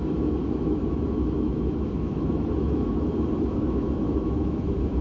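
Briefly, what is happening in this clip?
Steady low rumble inside the cabin of a Boeing 737-800, its CFM56-7B engines running as the jet taxis slowly on the ramp, with a few faint steady whines.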